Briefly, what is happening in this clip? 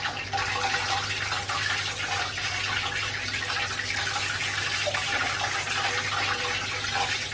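Pork frying in hot oil in an aluminium pot, sizzling and crackling.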